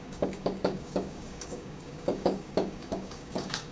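A stylus tapping and scraping on a pen screen as words are handwritten: a run of irregular light clicks, a few each second.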